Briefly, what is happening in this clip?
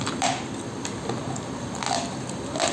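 Dry lump of Koksol edible clay being bitten and chewed.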